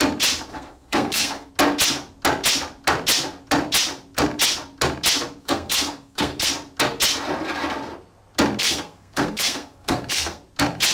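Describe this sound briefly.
Air flanging tool punching a joggle flange into the edge of a steel quarter panel.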